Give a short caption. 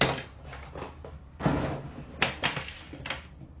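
Hands opening an Upper Deck The Cup hockey card tin and handling the pack and cards inside: scattered clicks and knocks from the metal tin and lid, with soft rustling of wrapper and cards.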